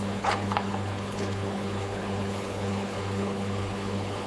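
Steady low hum of a refrigerator running, with a couple of faint light ticks about half a second in.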